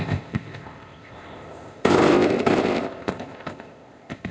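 Fireworks display: a sharp bang right at the start, then crackling, a loud dense run of bursts about two seconds in, and a few single sharp cracks near the end.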